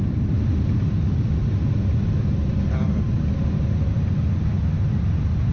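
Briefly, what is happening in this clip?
Boeing 747 on its takeoff roll, heard from inside the cabin: the engines at takeoff power and the wheels on the runway make a loud, steady low rumble as the jet accelerates to lift-off.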